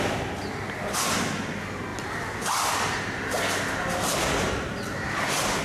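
Karate gi snapping sharply with each strike of a kata: five crisp snaps about a second and a half apart, the first the loudest.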